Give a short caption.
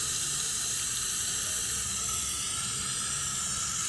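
Garden hose spray nozzle on its shower setting running steadily, water hissing over a fern's root ball and splashing onto concrete as it soaks the rock-hard, dried-out potting soil.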